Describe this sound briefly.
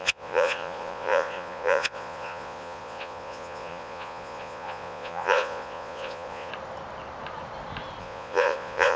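A dog barking, about ten short barks in quick groups of two or three.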